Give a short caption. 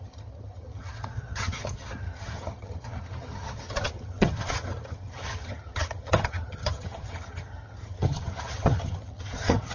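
Hands rubbing and handling a foam model airplane on a wooden table.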